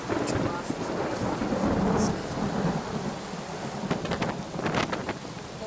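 Thunder rumbling through steady rain during a thunderstorm, the rumble loudest about one and a half to two and a half seconds in.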